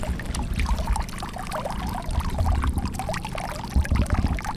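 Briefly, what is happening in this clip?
Water sloshing and trickling, with irregular splashes and a steady low rumble beneath.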